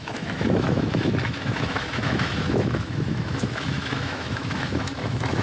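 Mountain bike riding fast down a dirt trail: wind rushing over the camera's microphone mixed with tyre noise on dirt and the rattling of the bike, getting louder about half a second in.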